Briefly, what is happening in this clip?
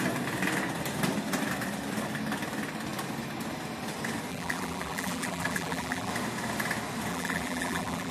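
Wheeled suitcase rolling along a concrete floor, a steady rumble with small rattles and clicks, mixed with walking footsteps.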